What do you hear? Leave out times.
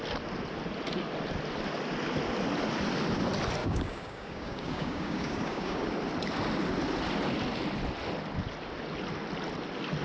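Fast river water rushing and splashing against a kayak's hull as it runs a shallow rapid, with wind buffeting the microphone and many small splashes ticking throughout.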